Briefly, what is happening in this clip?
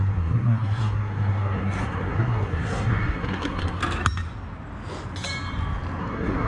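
A steady low mechanical hum.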